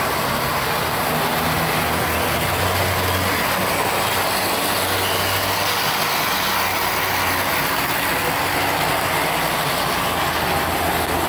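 HO-scale model diesel locomotives running on the layout track: a steady whir of the small electric motors and gears with the rolling clatter of wheels on rail. It swells in the middle as a locomotive passes close by, over a low steady hum.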